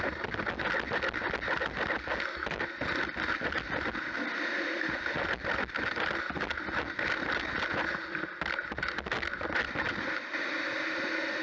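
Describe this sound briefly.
Gutter vacuum running with its nozzle in the gutter: a steady motor whine over rushing air.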